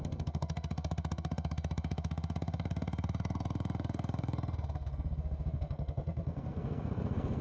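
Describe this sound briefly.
Royal Enfield Classic single-cylinder motorcycle engine running steadily on the move, heard from a camera mounted on the bike, with an even, rapid firing beat.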